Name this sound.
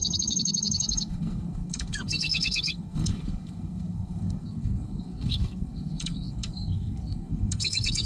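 songbird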